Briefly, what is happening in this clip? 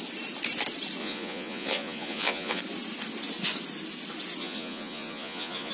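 Steady high-pitched drone of crickets or other insects over a marsh, broken by a few sharp clicks.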